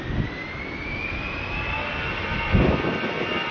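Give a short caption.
Jet airliner engines spooling up.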